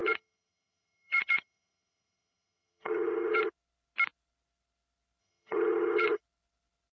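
Telephone touch-tone keypad beeps, short two-note dial tones pressed singly or in quick pairs, alternating with three bursts of about half a second of a low steady telephone tone, with silence in between.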